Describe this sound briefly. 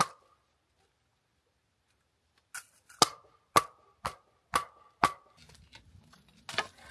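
A hatchet chopping into dead branches.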